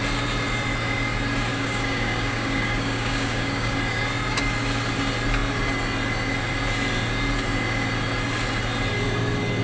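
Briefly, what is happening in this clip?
The International 7288 2+2's 466 intercooled six-cylinder diesel running steadily under load as the tractor pulls a plow, heard from inside the cab.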